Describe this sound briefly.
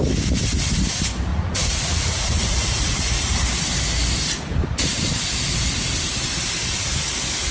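Gravity-feed spray gun on an air hose, hissing steadily as it sprays a rear projection screen coating onto window glass.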